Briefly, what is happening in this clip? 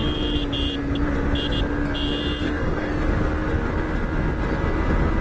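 Yamaha MT-15's 155 cc single-cylinder engine running at road speed under wind rush on the microphone.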